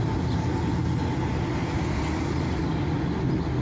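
Steady low rumble of street noise, with a vintage Be 4/4 tram and its trailer rolling away into the distance.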